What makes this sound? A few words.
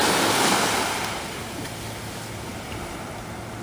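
waves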